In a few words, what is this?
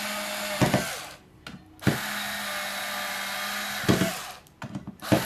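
electric screwdriver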